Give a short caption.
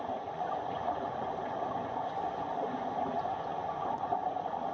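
Steady underwater ambience of a swimming pool, heard through a camera lying on the pool floor: an even hiss.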